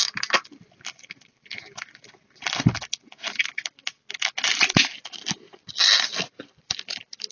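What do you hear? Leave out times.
Foil wrappers of Bowman Chrome football card packs crinkling and tearing in gloved hands, in short irregular bursts, with four sharp clicks spread through.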